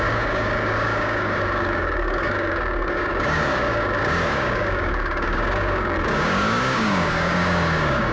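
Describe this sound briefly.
Yamaha 400 dirt bike engine running under way, its pitch rising and falling as the throttle is worked.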